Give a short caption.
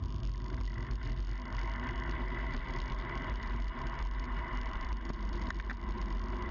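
Heavy wind rushing over the camera microphone while descending at speed on a wet road, with tyre hiss on the wet surface.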